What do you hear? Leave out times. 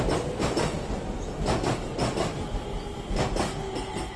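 Enshu Railway 2000-series electric train passing close by, slowing as it arrives at a station, its wheels clacking over rail joints in repeated pairs of beats.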